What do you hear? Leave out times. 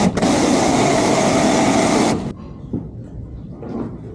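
Electric pressure washer running with a foam-cannon attachment, spraying snow foam in a loud, steady hiss with the pump's hum underneath.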